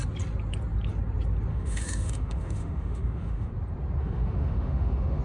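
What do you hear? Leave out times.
Steady low rumble of a moving car heard from inside the cabin.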